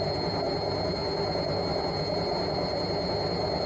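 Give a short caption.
Indesit front-loading washing machine on its spin cycle, the drum spinning at a steady speed with a thin, steady high-pitched whine over the running noise.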